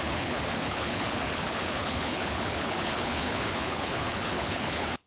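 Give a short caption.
Steady rushing noise of flowing water.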